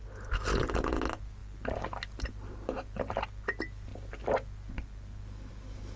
Drinking from a mug
Drinking liquid from a mug. Recorded with AT 2035.